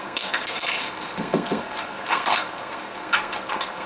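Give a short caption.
Pencils and paintbrushes clattering on a wooden parquet floor as a hooded crow pulls them out of a fabric pencil case with its beak and drops them.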